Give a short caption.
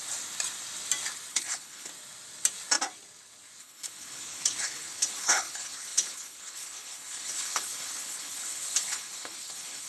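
Spiced onion-tomato masala sizzling in a metal kadai while a metal spatula stirs and scrapes it, with many sharp clicks of the spatula striking the pan. Later on the clicks thin out and the sizzle goes on steadily.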